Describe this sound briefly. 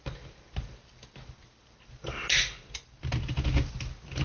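Handheld manual can opener clicking and clacking irregularly as it is worked around the top of a Pillsbury refrigerated dough tube, struggling to cut it open.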